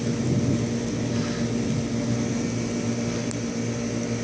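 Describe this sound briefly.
A steady machine hum at a constant pitch, like a motor or engine running.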